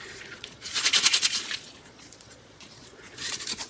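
Soaked paper being squeezed and rubbed apart between the fingers: a burst of fine crackling and tearing about a second in, and a shorter one near the end.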